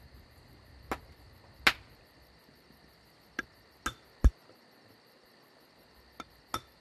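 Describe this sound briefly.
Mason hammer striking a concrete block: scattered single sharp knocks.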